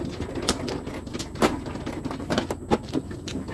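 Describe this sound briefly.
Plastic mahjong tiles clicking and clacking against each other and the felt as walls are pushed into place, tiles are drawn and discards are set down.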